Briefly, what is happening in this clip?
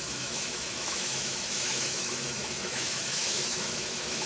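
Water boiling in a wok over a gas burner, a steady bubbling hiss.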